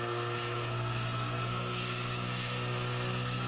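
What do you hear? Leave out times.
9.9 hp outboard motor opened up to full throttle.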